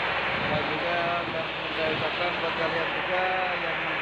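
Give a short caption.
A wooden fishing boat's inboard engine running steadily under way, with the rush of wind and water at the hull. Faint voices are heard in the background.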